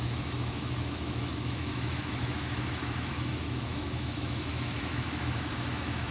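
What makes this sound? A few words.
engine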